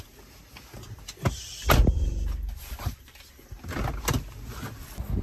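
Knocks and a heavy thump in and around a car, with a short whir just after the thump about two seconds in, then a few more sharp knocks.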